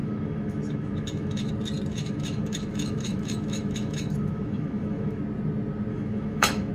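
Light metallic ticking, about four ticks a second, as a steel tong blank is worked by hand on an anvil, then a single sharp metal clink near the end, over a steady low hum.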